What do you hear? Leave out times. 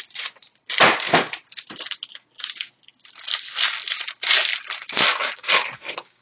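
Foil wrapper of a baseball card pack crinkling and tearing as it is handled and opened, an irregular run of crackles with short pauses.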